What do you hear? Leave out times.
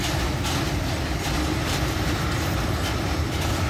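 Freight train of tank wagons rolling past, the wheels clicking steadily over rail joints with a heavy rumble.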